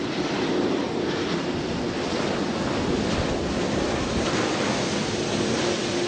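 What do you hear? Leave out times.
Airbus A380-800 on final approach for landing, passing close by, its four Rolls-Royce Trent 900 jet engines making a steady roar with a faint high fan whine, growing a little louder as it passes.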